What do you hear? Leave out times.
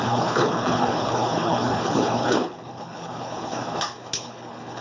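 Plastic-and-metal knocks and clunks of a UPS battery module being slid into its slot in an APC Symmetra PX cabinet, over the steady hum of the cabinet's cooling fans.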